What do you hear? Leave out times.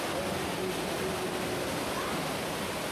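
Underground waterfall in a limestone cave pouring into a deep pool: a steady rush of flowing water.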